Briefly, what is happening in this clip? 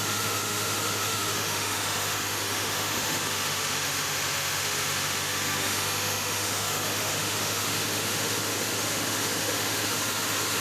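New Holland Ghazi tractor's diesel engine running steadily.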